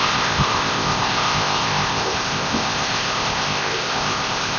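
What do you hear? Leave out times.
British Railways Standard class 9F steam locomotive standing with steam up, giving a steady hiss.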